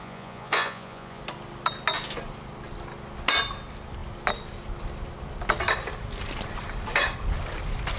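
Irregular sharp metallic clanks, about one a second, some ringing briefly, over a steady low machine hum.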